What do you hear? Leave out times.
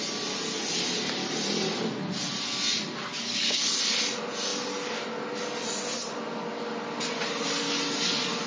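Irregular rubbing and scraping of leather as a shoe upper is pressed and worked by hand over a shoe last, coming in repeated short scuffs, over a steady low hum.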